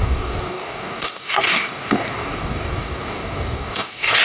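Two rifle shots from an AR-style rifle with an 18-inch upper firing 5.56 NATO 70-grain TMK rounds, about three seconds apart, each a sharp crack followed within half a second by a fainter, shorter sound.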